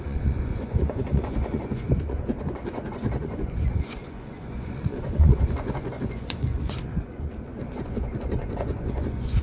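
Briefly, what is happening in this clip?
Scratch-off lottery ticket being scratched, short irregular scraping strokes rubbing off the coating.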